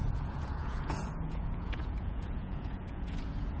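Steady rumble of road traffic on a multi-lane road, with a few short clicks and rubs from a handheld camera being swung around.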